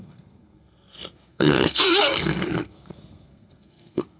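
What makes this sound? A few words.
noise putty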